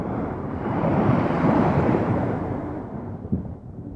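Small sea waves washing on a beach, the wash swelling and then dying away about three seconds in, with some wind rumble on the microphone.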